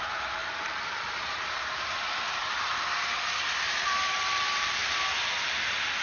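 HO-scale model train running on the layout: a steady hiss of the Corail coaches' wheels rolling on the track, mixed with the CC 72074 locomotive's LokSound sound decoder playing diesel engine sound. A faint steady tone comes in about four seconds in and lasts about a second.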